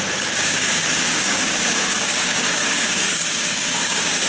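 Steady rush and splash of water pouring into a concrete water cistern as it refills.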